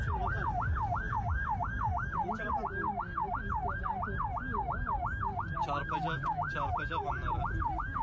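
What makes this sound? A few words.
siren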